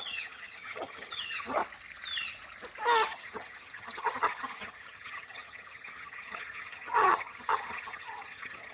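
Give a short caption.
Muscovy duck bathing in a shallow muddy puddle: water trickling and splashing softly.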